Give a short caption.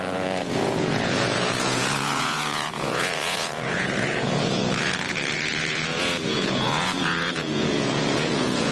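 Pit bike engines revving hard and easing off, over and over, the pitch rising and falling with each throttle change as the bikes race round a dirt track.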